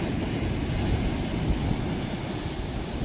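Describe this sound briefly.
Steady sea surf washing onto a sandy beach, with wind buffeting the microphone.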